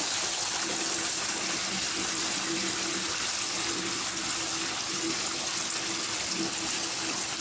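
Potato slices frying in hot oil in a frying pan: a steady sizzle that cuts off suddenly near the end.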